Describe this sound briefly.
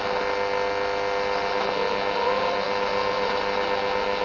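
AM radio receiver tuned across the medium-wave band around 1071–1080 kHz, giving static hiss with steady, slightly wavering whistles from interfering stations rather than a clear broadcast.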